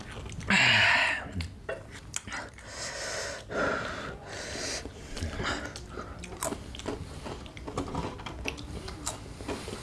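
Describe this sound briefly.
Close-up crunching and chewing of crisp, thin ghost-pepper chips, many short crackly bites scattered through.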